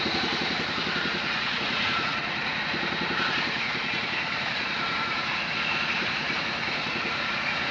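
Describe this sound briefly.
Large sawmill band saw running steadily while a slab of rain tree wood is fed through the blade and ripped lengthwise. There is a thin, steady whine over the cutting noise.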